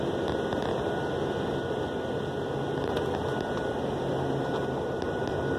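Steady outdoor background hiss picked up by a phone microphone, with a faint steady high tone and a few light clicks of handling, about three seconds in and near the end.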